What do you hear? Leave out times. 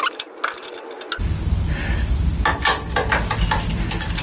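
Socket ratchet clicking in short runs, with metal tools clinking, as a motorcycle engine-mount bolt is worked loose.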